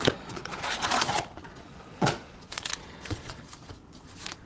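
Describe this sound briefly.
Cardboard blaster box of trading cards being torn open by hand, with crinkling of the wrapped card packs as they are pulled out.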